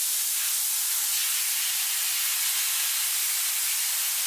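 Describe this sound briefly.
A steady, even hiss, strongest in the high range, with no rhythm or tone.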